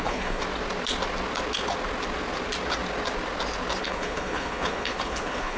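Close-up chewing and crunching of raw cabbage salad eaten with rice: irregular sharp crunches and mouth clicks, several a second, over a steady background hum.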